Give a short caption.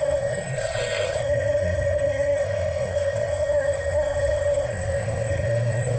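Radio-controlled Hitachi excavator model's motor running with a steady, even hum as the boom and bucket move slightly.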